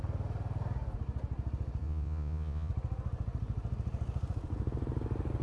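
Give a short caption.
Honda Winner X's 150 cc single-cylinder engine running at low revs as the motorcycle rolls slowly, its firing pulses steady and even.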